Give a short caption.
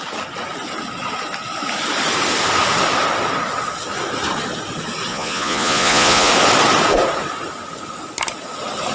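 Sea waves washing onto the shore.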